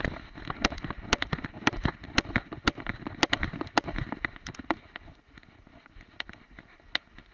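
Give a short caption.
Contact noise on a camera strapped to a dog's head: rubbing and scraping with many sharp clicks and crackles as the dog moves through grass and brush.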